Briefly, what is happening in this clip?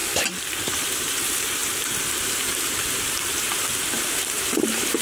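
Sliced onions and chilli powder sizzling steadily in hot oil in a large aluminium pot.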